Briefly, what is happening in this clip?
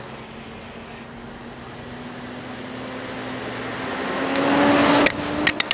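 A semi truck's engine grows steadily louder as it pulls up close, its tone rising slightly.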